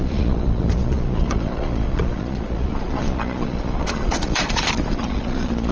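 Footsteps in loose sand over a low steady rumble, with one sharp click about four and a half seconds in and a low held tone entering partway through.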